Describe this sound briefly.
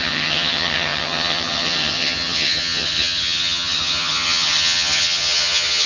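Boeing 747-400 jet airliner on landing approach, its four turbofan engines giving a high whine over a broad rumble.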